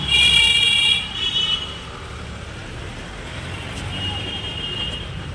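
Police jeep engine running with a steady low rumble as the vehicle moves, and a horn sounding loudly for about a second near the start, then more faintly again near the end.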